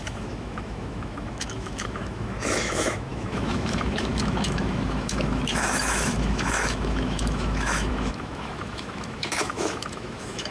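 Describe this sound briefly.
People eating instant noodles.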